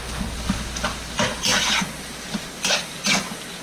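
A spatula stirring minced pork in a nonstick frying pan, making a few irregular knocks and scrapes against the pan.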